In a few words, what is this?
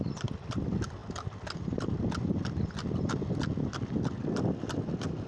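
horse hooves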